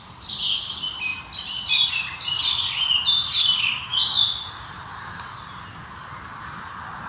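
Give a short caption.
Small songbirds singing and chirping in repeated bursts of quick, high notes, over a faint steady hiss.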